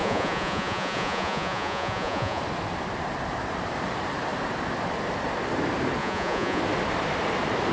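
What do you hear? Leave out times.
Pacific Ocean surf breaking on a sandy beach.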